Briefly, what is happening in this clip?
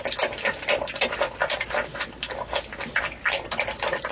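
Piglets eating wet feed mash from a metal bowl.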